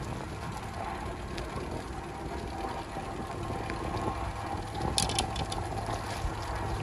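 Wind rumbling on the microphone, with a short crackle about five seconds in.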